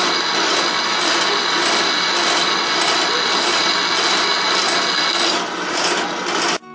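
Drill press running steadily, its bit cutting into the leaf-spring steel of the knife tang, a grinding noise with a steady high whine. The drilling stops shortly before the end.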